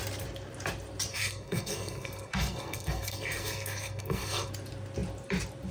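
Wooden spatula stirring a thick minced-beef tomato sauce in a nonstick frying pan: a few soft, separate taps and knocks of the wood against the pan, the loudest about two and a half seconds in, over a faint low hum.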